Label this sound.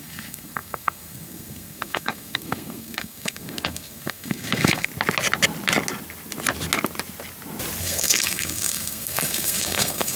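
chewing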